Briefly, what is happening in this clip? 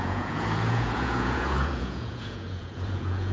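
Mahindra Arjun 555 DI tractor's four-cylinder diesel engine running as the tractor drives off, with a steady low rumble.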